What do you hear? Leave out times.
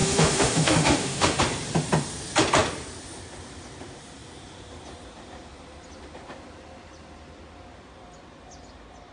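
JR Kyushu Series 305 electric train accelerating away, its Toshiba IGBT VVVF inverter and permanent-magnet synchronous motors giving a whine that rises steadily in pitch, over quick clicks of wheels crossing rail joints.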